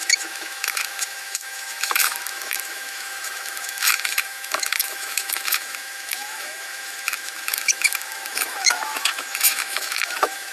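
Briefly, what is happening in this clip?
Flux paste sizzling and crackling under a soldering iron as it reflows pads on a circuit board: irregular sharp pops and crackles over a faint hiss, with a faint steady whine underneath.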